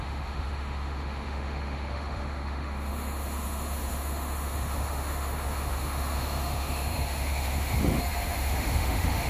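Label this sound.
diesel engine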